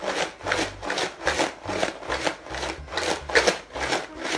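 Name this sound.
ice rattling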